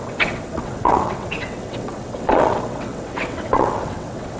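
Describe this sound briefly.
Tennis ball pocking off the players' rackets and bouncing on a hard court during a rally.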